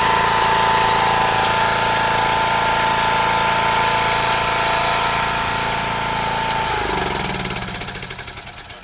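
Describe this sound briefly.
Small Briggs & Stratton engine on a remote-control tracked mower, running steadily as the machine climbs the ramps.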